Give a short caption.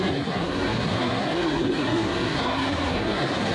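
Steady, even rumble and hiss of a long escalator running upward, carrying on without a break as the ride reaches street level, where outdoor city noise joins it.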